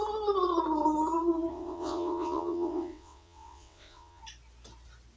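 One long held note, sliding down slightly at first and then steady, made by a person with both hands cupped over the mouth. It cuts off a little after three seconds, and a few faint clicks follow.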